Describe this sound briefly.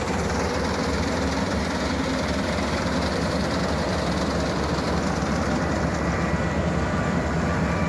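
Kubota KAR-90 tracked combine harvester running steadily under load while it cuts and threshes standing paddy: engine and machinery noise close by.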